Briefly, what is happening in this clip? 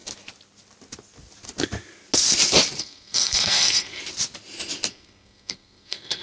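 Maine Coon cats playing with catnip sachets: rustling and crinkling of the bags.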